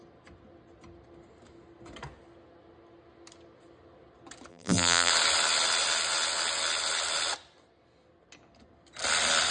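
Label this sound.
electric ratchet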